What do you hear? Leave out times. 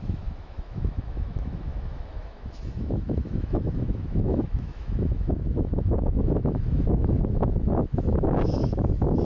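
Wind blowing across the microphone.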